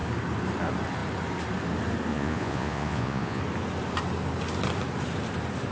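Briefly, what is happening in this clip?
Steady low rumble of a running motor vehicle, with a few sharp clicks and knocks from trash being poked and shifted in a dumpster.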